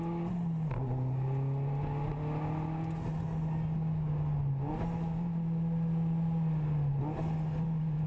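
Opel Speedster Turbo's turbocharged four-cylinder engine pulling hard, heard from inside the cabin on a rally stage. Its pitch drops about a second in, climbs again about five seconds in, and drops once more near seven and a half seconds.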